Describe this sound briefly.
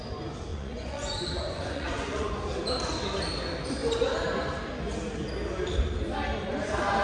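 Busy sports-hall ambience in a large echoing hall: voices and chatter, balls bouncing and being struck on the wooden court with a few sharp knocks, and many short, high squeaks scattered throughout, typical of sports shoes on the floor.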